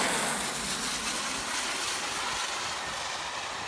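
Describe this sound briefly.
Steam locomotive hauling a passenger train up the grade, with the working locomotive and its rolling wheels loud and close.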